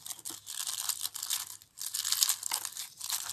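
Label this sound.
packaging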